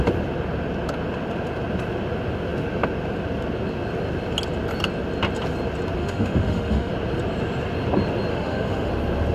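Steady car-cabin noise while driving: tyre and road rumble with the air conditioning blowing, and a few light clicks and taps scattered through it.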